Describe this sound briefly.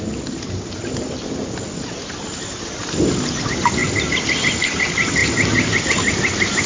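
Forest ambience.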